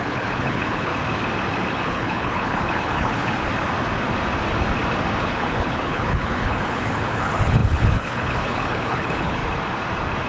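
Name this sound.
truck engine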